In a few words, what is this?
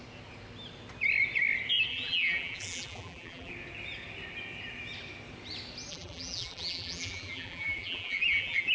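bird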